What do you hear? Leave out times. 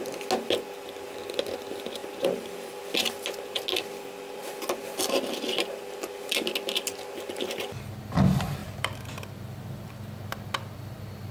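Light wooden clicks and taps of ice-cream-stick craft pieces (round stick wheels and a stick frame) being handled and set down on a tabletop, over a faint steady hum.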